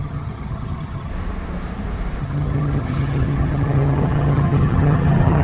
Middlewich, UK - Soundscape of Lockdown for World Listening Day
Recording from my garden just as lockdown is really easing, on World Listening Day using Rode microphones in ORTF configuration onto a Zoom F6 recorder. Weather conditions are light rain #wld2020 #worldisteningday